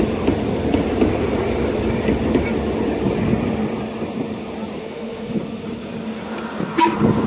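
Narrow-gauge railway coaches rolling past over the rail joints: a steady rumble with clickety-clack that eases slightly as the last coach draws away. A short, sharp high sound comes about six and a half seconds in.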